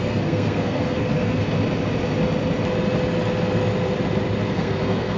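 An engine running steadily, with a low drone and a constant mid-pitched whine.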